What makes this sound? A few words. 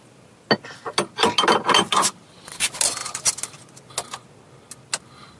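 hammer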